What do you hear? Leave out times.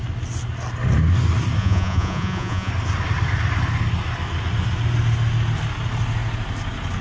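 Scania R 650's 16.4-litre V8 diesel running at low speed, a steady low rumble.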